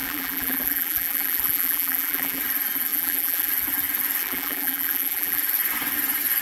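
A steady mechanical drone, like a small engine running, holding an even level throughout.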